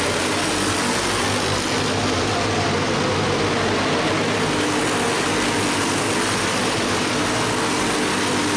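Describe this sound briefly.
A pack of small single-seat race cars running laps, their small engines buzzing together without a break.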